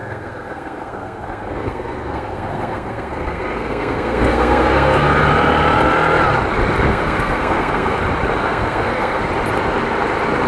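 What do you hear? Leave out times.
Motorcycle engine running while riding.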